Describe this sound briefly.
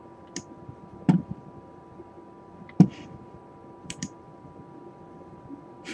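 Typing on a computer keyboard: a few scattered keystrokes.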